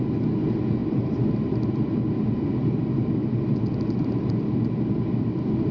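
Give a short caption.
Jet airliner cabin noise in flight: a loud, steady roar of engines and airflow heard from a window seat.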